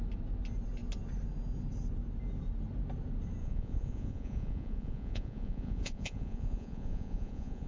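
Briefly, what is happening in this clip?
Steady low rumble of road and engine noise inside a moving car's cabin.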